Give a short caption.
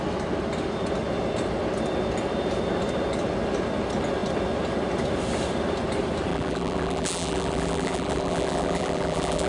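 Class 67 diesel-electric locomotive running slowly into the station at the head of a train of Mk3 coaches: a steady rumble of engine and wheels.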